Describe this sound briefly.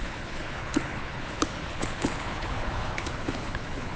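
Firefighter's turnout gear and SCBA face mask being handled: rustling of heavy coat fabric and hood with scattered clicks and knocks of mask and harness parts.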